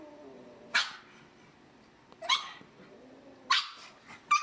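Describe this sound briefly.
Pug barking over and over in sharp barks at uneven intervals, some in quick pairs, with fainter low drawn-out sounds between them.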